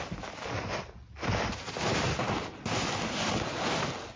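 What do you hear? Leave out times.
Toilet paper rustling and crinkling as two kittens wrestle and tumble in it, with irregular scuffles and a few thumps of their bodies on the carpet.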